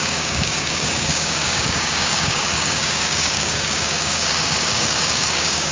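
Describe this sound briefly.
Pressure washer spraying water onto a truck body: a steady hiss of spray.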